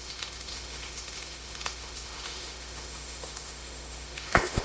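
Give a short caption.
Egg-battered mushroom pancakes sizzling in hot oil in a pan, with a steady crackle of small pops and chopsticks turning and stirring them.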